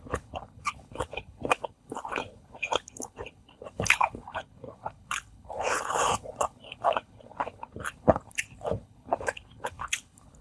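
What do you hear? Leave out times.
Close-miked wet chewing and mouth smacking of rice and chicken curry eaten by hand, a dense run of small clicks throughout, along with fingers squishing curry-soaked rice on the plate.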